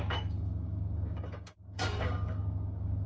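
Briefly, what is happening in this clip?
Steel cookware on a stove clinking and clanking as utensils, a glass and a lid are handled against a pan.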